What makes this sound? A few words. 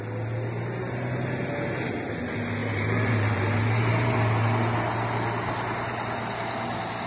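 bus engine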